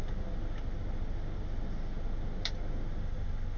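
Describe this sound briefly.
Car engine idling steadily, heard inside the cabin.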